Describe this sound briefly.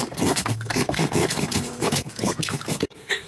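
A dog snuffling and mouthing at a hand held to its face, close to the microphone.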